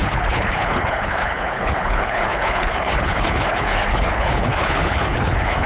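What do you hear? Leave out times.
Steady wind buffeting the microphone over the low rumble of a moving vehicle.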